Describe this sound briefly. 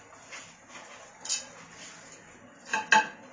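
Kitchen utensils and dishes clinking and knocking off and on.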